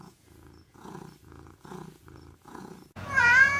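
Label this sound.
cat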